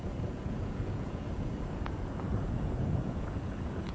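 Wind rumbling on the microphone, with a few faint short high pings: one near the start, one about two seconds in and a pair near the end.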